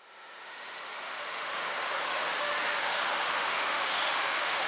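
Distant DB Cargo class 189 electric locomotive hauling car-transporter wagons, approaching: a steady rumble that fades in from silence over about two seconds, with faint high chirping above it.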